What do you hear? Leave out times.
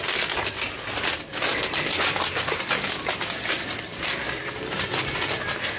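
Sticky tape on a cat's paws crackling and crinkling as the cat walks, a busy run of irregular clicks.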